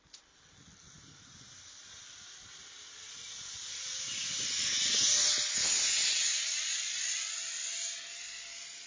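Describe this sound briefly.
Zip-line trolley running along a steel cable.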